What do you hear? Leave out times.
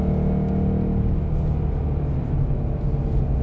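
The 2013 Ford Mustang Boss 302's hand-built 5.0-litre V8 pulling under acceleration, heard from inside the cabin.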